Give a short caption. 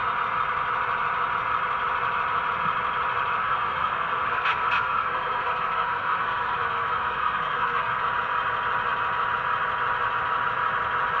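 Sound-equipped model Conrail diesel locomotive's onboard sound running a steady diesel engine sound as it hauls a covered hopper at slow switching speed.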